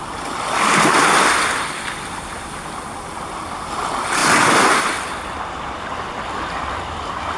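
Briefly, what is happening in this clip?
Small waves washing onto a rocky shore.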